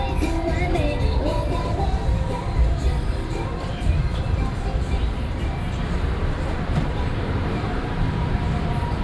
walking in the Street, Traffic sound
Hsinchu City, Taiwan, 6 April 2017